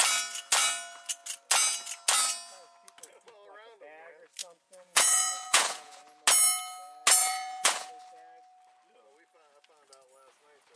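A rifle fired about five times in quick succession at steel targets, each shot followed by the ring of struck steel. After a pause of about two seconds, a single-action revolver is fired five times and the steel plates ring, the last ring dying away over about two seconds.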